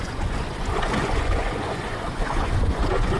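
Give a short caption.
Sea waves washing and splashing against shoreline rocks in strong monsoon wind, with wind buffeting the action camera's microphone as a low rumble.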